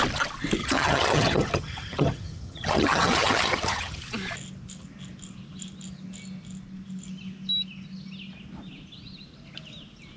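Water splashing and sloshing as a big catfish is lifted from the water beside a kayak, with a heavy knock about a second in. After about four and a half seconds it settles to a steady low hum with faint high chirps.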